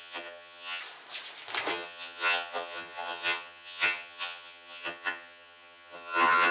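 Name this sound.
kitchen sounds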